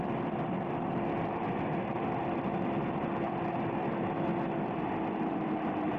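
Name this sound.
motorcycle engine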